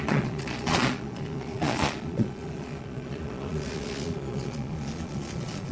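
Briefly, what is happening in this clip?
HP LaserJet laser printer starting up: a steady motor and fan hum.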